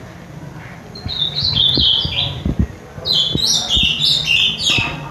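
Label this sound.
songbird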